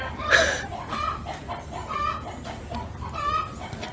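A run of short, pitched animal calls, about three or four a second, the loudest about half a second in.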